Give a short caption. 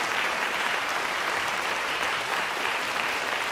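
Audience applauding steadily.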